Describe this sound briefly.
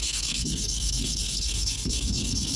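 A fine sanding stick rubbed back and forth over a clear plastic toy-car window unit, making a faint, rapid scratchy hiss. The rubbing is smoothing out scratches and cloudiness to make the glazing clearer.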